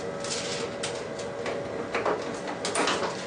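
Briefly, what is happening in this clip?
Retransfer film being lifted out of a Zebra ZXP Series 8 card printer: plastic film spools knocking and scraping against the printer's film holder.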